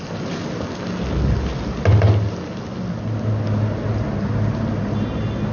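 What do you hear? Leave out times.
Vegetables and chicken sizzling steadily in a wok while they are stirred.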